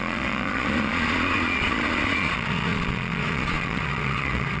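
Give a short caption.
Dirt bike engine heard from the rider's helmet camera, revving up and falling back again and again as the throttle is worked.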